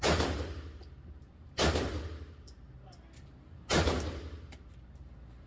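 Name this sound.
pistol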